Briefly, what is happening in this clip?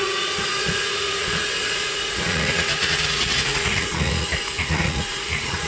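Frigidaire electric hand mixer switched on and beating cake batter in a bowl.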